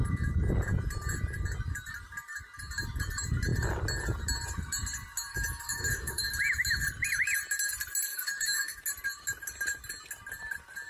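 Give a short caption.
Bells on a herd of goats clanking and ringing continuously, with several bursts of low rumble.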